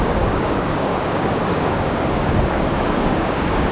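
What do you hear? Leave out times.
Rushing mountain trout creek.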